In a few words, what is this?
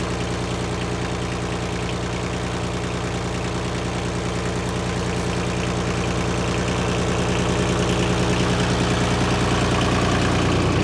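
tractor engine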